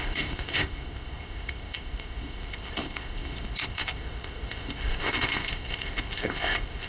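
Plastic housing of a Ninety7 Vaux speaker being handled and pried apart with a screwdriver: scattered small clicks, taps and scrapes, the sharpest click about four seconds in.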